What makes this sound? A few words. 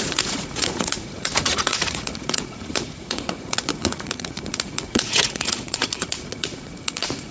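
campfire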